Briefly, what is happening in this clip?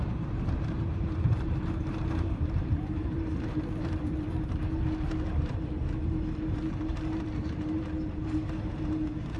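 Airbus A340 cabin noise while taxiing after landing: a steady low rumble from the engines and the rolling wheels.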